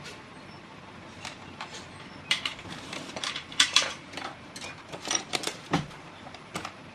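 Irregular clicks and clatter of tools and parts being handled on a workbench. They start about two seconds in, over a steady low hum.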